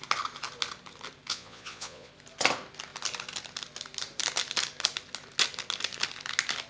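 Plastic lollipop wrapper crinkling in the hands as it is cut open with scissors and pulled off: irregular crackles, with one louder sharp crackle about two and a half seconds in.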